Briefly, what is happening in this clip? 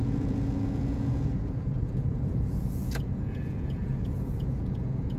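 Steady car engine and road noise inside the cabin of a car driving along.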